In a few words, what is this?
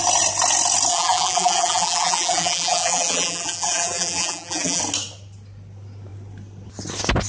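milk mixer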